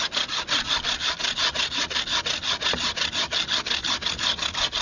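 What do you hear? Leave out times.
Wooden-framed bucksaw with a 21-inch Bahco dry-wood blade cutting through a thick branch of a fallen tree in fast, steady back-and-forth strokes.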